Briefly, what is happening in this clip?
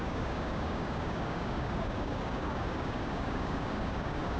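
Steady rushing of Snoqualmie Falls and the river rapids below it, an even wall of water noise with no change in level.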